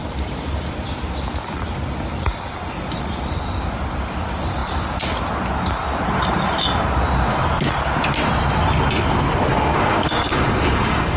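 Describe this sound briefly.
Scattered clinks and knocks of metal parts and hardware being handled.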